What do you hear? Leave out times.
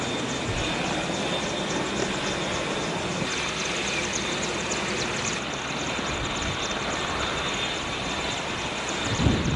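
Steady jet-engine noise on a carrier flight deck.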